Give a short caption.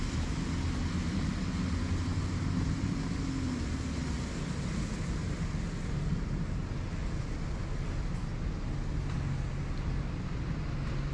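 Road traffic at a bus station: red double-decker bus engines running and tyres hissing on the wet road.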